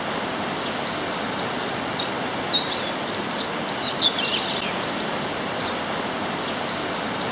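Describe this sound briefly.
Birdsong ambience over a steady hiss.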